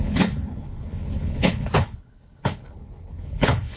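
Fireworks going off inside a bus: about half a dozen sharp bangs at irregular intervals, with a quieter gap midway.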